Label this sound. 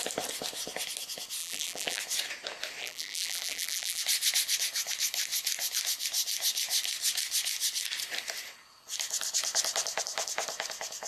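brush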